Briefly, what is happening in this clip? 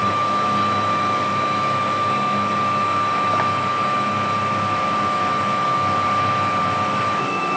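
HH-60G Pave Hawk helicopter running on the ground: a steady high turbine whine over a rumble.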